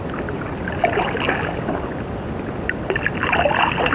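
Canoe paddle strokes in water: a splash and swirl about a second in and another near the end, with small drips between, in a steady rhythm of a stroke every two seconds or so.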